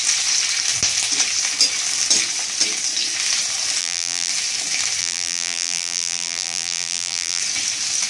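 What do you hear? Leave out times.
Sliced onions sizzling in hot oil in a kadai, stirred continuously with a metal spatula that scrapes and clicks against the pan.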